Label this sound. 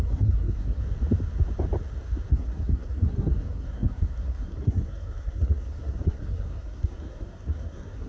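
phone case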